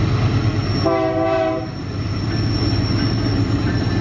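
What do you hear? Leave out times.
Diesel-electric freight locomotives working hard under heavy throttle, hauling a loaded iron-ore train up a grade.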